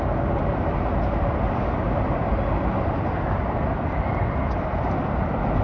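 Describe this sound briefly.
Steady, loud traffic noise from an elevated highway, an even roar with no breaks.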